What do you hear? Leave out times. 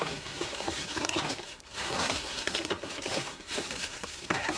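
Plastic bags rustling and crinkling while aluminium drink cans and glass bottles clink and knock together as they are handled and sorted, with many short sharp knocks throughout.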